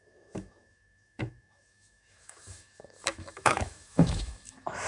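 Light knocks, then a cluster of louder thumps and rustling from a juice carton, plate and wooden tabletop being bumped as a person drinks through a straw without hands; the loudest thumps come about four seconds in.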